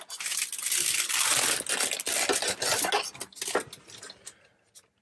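Plastic cereal bag crinkling and rustling as it is handled, for about three seconds, followed by a few light clicks.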